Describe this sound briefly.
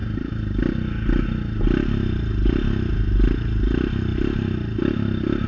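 Pit bike engine heard from the handlebars.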